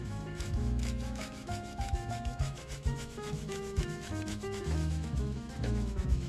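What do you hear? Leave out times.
Mandarin orange peel being grated on a small stainless-steel hand grater.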